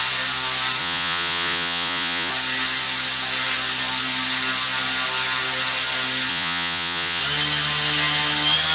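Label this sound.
brushless motor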